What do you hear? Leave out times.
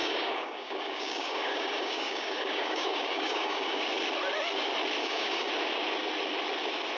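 Battle sound from an old film soundtrack.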